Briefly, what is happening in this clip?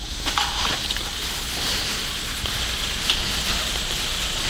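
Steady hiss of rain falling on wet surfaces.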